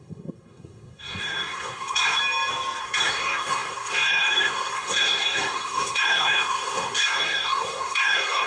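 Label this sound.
steam locomotive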